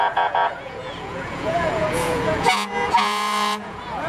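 Fire engine sounding its siren in short rapid pulses, then a brief toot on its air horn followed by a longer blast near the end. Children's voices and shouts are heard in between.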